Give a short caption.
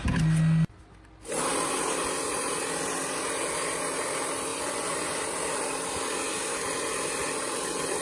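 Handheld hair dryer blowing a steady stream of hot air onto heat-shrink wrap to shrink it around a lithium-ion battery pack.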